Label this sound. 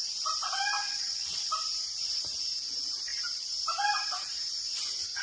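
rooster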